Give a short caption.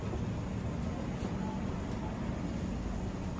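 Steady low rumble of background noise, even in level throughout, with faint voices now and then.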